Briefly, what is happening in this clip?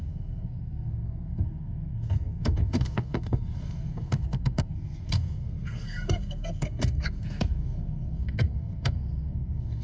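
A car's steady low rumble inside the cabin.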